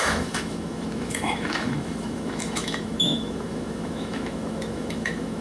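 A single sharp hand clap just after the start, then faint mouth sounds and light clicks of drinking from a large plastic tumbler.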